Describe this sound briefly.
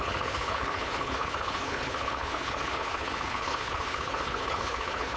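Large diesel locomotive engine idling close by, a steady loud running with a constant hum and rapid even pulsing.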